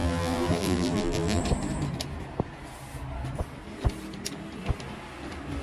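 Badminton racket stringing machine being handled: rustling and shifting of the racket and string, then a few single sharp clicks from its clamps and turntable, over a steady low background rumble.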